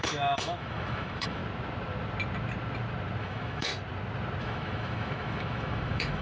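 Metal struck with a hammer: three sharp ringing blows in quick succession at the start, a single blow about three and a half seconds in, and a few lighter taps near the end, over a steady low hum.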